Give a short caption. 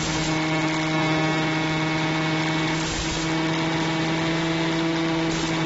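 Mini Skywalker RC plane's electric motor and propeller running at a steady, even pitch, with a few brief bursts of hiss.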